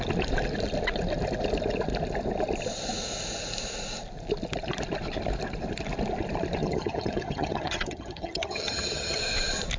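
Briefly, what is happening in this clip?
A scuba diver's regulator breathing underwater.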